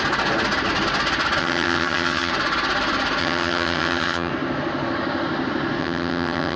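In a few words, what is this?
vehicle engine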